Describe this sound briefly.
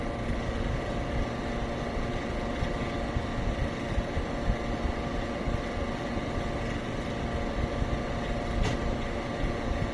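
Steady vehicle drone, even and unchanging, with several constant hums running through it.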